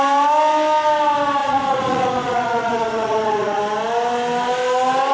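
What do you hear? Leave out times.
Siren wailing.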